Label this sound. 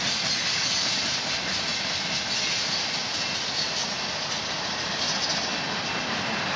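freight train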